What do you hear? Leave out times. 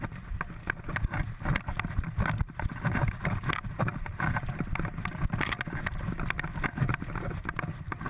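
Mountain bike ridden fast over a rough dirt trail: continuous rattling and knocking of the bike and tyre noise over the bumpy ground, heard close from the rider's camera.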